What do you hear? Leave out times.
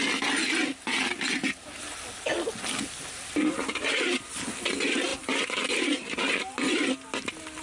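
Long steel ladle stirring and scraping whole red chillies and peanuts frying in hot oil in a large iron kadai: the oil sizzles steadily under repeated metal scrapes and clinks against the pan.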